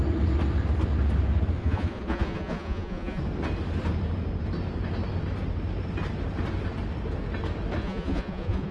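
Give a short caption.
Long freight train of auto-rack cars and boxcars rolling slowly through a grade crossing.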